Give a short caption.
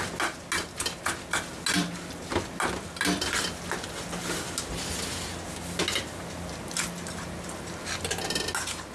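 Food being mixed in a stainless steel bowl and scraped into a metal pot: repeated clinks and knocks of metal on metal, coming in clusters.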